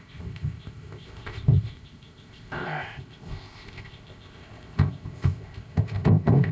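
Scattered clicks and knocks of a screwdriver and a metal battery shunt being handled and set in place in a battery compartment, with a short scuffing noise about three seconds in and a louder run of sharp knocks in the second half.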